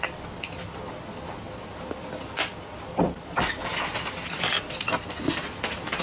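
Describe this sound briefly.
Small clicks and taps of condiment bottles being uncapped, shaken and set down on the table.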